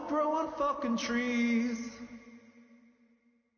Content warning
male, stem, sing, voice, vocal